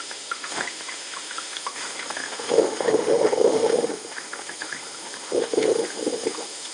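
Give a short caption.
Coffee maker heating water.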